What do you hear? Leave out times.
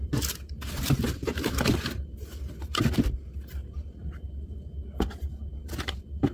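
Rustling and scraping as hands handle a pair of adidas Terrex Skychaser hiking shoes, their laces and mesh uppers.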